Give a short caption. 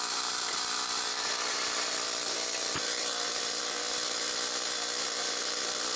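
Harbor Freight portable bandsaw mill running, its gasoline engine driving the band through a log as the saw head is pushed along.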